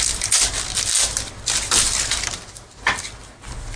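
2023 Panini Phoenix football cards being slid out of their foil pack wrapper and flicked through by hand. It gives about five quick swishes and rustles of card against card and wrapper.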